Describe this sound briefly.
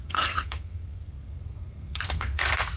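Small hard craft items being handled and set down on a cutting mat: a scattered run of short clicks and taps.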